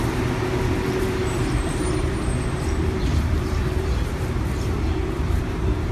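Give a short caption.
Steady street traffic noise: the low rumble of passing cars and other motor vehicles.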